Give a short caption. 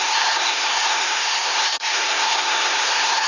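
Fans of a two-fan corn dryer running: a steady rush of air with a constant high whine.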